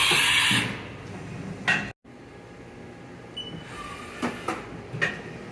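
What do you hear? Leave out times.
Haas VF-OE CNC vertical machining center running.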